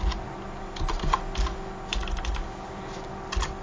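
Computer keyboard keys pressed one at a time, about eight faint, irregularly spaced clicks, over a low steady hum.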